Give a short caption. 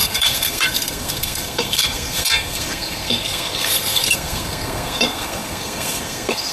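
Irregular clinks and knocks of flat steel bars being set down onto concrete blocks and bricks, some with a short metallic ring.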